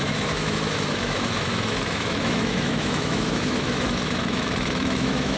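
Old Johnson 40 two-stroke outboard motor running steadily in a test barrel of water, its propeller churning and splashing the water. The motor is running in gear because the shift lever has broken and it cannot be put back into neutral.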